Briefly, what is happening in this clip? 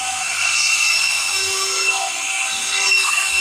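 Electric hot-air brush (hair dryer brush) running, its motor blowing air with a steady high whine.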